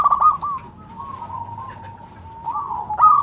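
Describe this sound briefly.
Zebra dove (perkutut) cooing over and over: rolling notes near one pitch.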